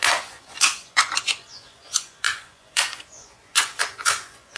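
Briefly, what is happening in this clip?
Small screwdriver clicking and tapping against screws in a laptop's plastic base panel.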